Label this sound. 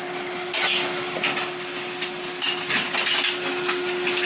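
trash compactor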